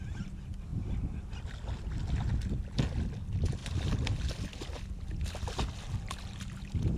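Wind buffeting the microphone, with the splashing of a hooked redfish thrashing at the surface beside a kayak; the sharp splashes start about two seconds in and keep coming.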